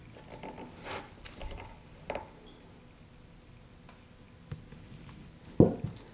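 Casting slip pouring in a thin stream from a bucket's spout valve into a plaster slip-casting mold, faint, with a few soft handling noises. Near the end comes one sharp knock, the loudest sound, followed by a smaller one.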